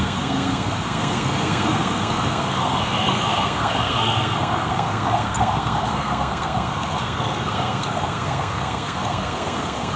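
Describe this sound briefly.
City street traffic: motorcycle-tricycle and vehicle engines running and passing close by.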